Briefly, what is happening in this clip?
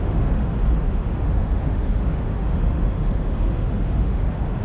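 Steady low rumble of city ambience, dominated by vehicle noise with no distinct events.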